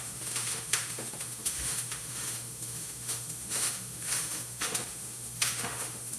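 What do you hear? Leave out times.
A metal fork scraping strands of cooked spaghetti squash from its halves, in repeated light scrapes and clicks.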